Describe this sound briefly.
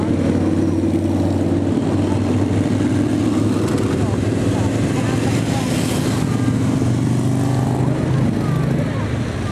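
A long column of motorcycles, mostly cruisers, riding past in a continuous stream, their engines running together in a loud, steady drone. The pitch of individual bikes rises and falls as they pass.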